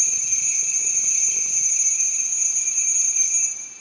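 Altar bell ringing steadily at the elevation of the host during the consecration, the signal that the host is being shown to the people; the ringing fades out near the end.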